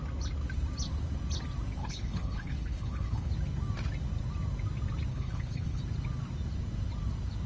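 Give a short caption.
Birds calling.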